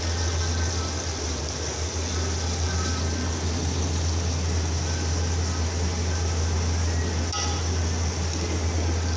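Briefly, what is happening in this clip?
Steady sizzling hiss from an aluminium pot on the stove while cooked rice is spooned in over the tomato layer, over a low steady hum.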